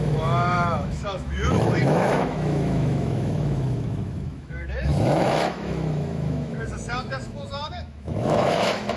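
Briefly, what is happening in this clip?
Ford Mustang Mach 1's 5.0-litre Coyote V8 on its stock exhaust, idling and revved in five quick blips, each climbing and dropping back to idle. A voice speaks briefly between the revs.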